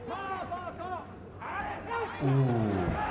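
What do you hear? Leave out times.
Raised, shouting voices in an arena hall, with sharp thuds of gloved kickboxing strikes landing now and then.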